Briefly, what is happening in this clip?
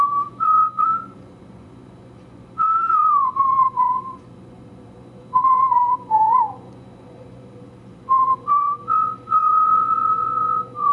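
A person whistling a tune in short phrases of gliding and held notes with brief pauses between them, over a steady faint low hum.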